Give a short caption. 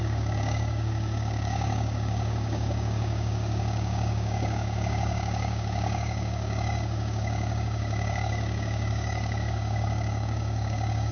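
Swaraj tractor's diesel engine running steadily while it pulls a rotavator through a flooded paddy field, puddling.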